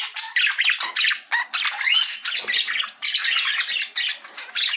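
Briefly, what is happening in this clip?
Budgerigars chattering, a dense, unbroken run of short, quick calls from several birds at once.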